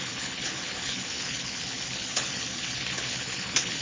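Flour-coated chicken pieces sizzling steadily as they brown in hot fat in a skillet, with a few sharp clicks of metal tongs turning them, the loudest about two and a half seconds in and near the end.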